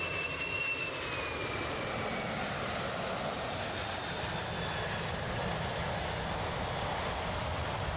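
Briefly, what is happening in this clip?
Boeing 747 jetliner's four turbofan engines on final approach to land.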